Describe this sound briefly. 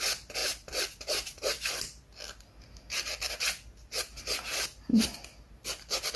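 Hand nail file rubbing across a fingernail, taking the corners off.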